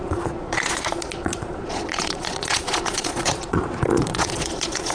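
A small plastic surprise egg clicks open, then a thin clear plastic bag crinkles and crackles as fingers handle and open it.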